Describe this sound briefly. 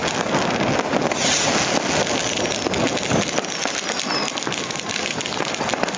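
Street fireworks going off all around: a constant crackle of firecrackers and fountains with many sharp pops, and several whistles that fall in pitch.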